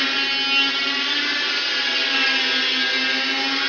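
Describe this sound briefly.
Automatic chain link fence machine running: its electric motor and drive give a steady whine with several tones.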